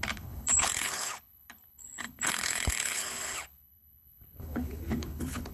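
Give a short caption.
Milwaukee cordless power tool running in short bursts to back out the bolts holding a transmission fluid cooler, mixed with clicks and clinks of the socket and loose parts.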